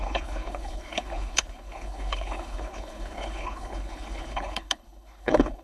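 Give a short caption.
Mountain bike riding on asphalt, heard from a bike-mounted camera: steady tyre and drivetrain whirr with wind rumble on the microphone.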